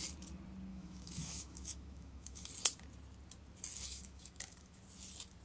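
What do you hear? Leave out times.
Wooden pencil being twisted in a small handheld sharpener.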